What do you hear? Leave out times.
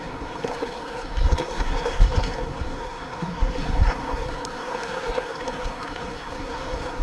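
Sea water lapping against granite rocks, with wind buffeting the microphone in uneven gusts.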